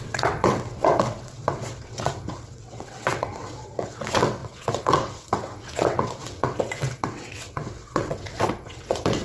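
Donut dough being kneaded by hand until smooth: irregular soft slaps and squishes, about two a second.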